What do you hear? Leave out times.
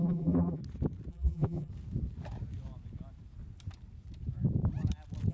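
Gunfire on a weapons range: occasional sharp shots, first over near quiet.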